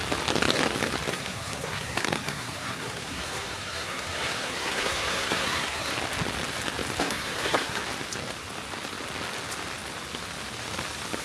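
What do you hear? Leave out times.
Steady rain falling on a city street.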